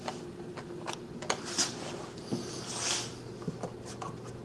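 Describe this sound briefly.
Hand work on metal fasteners: scattered clicks, taps and short scrapes of bolts, nuts and a hand tool as the engine mount bracket is bolted down.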